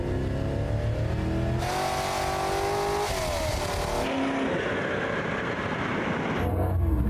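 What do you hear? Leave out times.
Mid-1960s Chevrolet Corvette's built 400 small-block V8 being driven hard around a race track. It revs freely, and its pitch climbs and falls again and again through gear changes and corners.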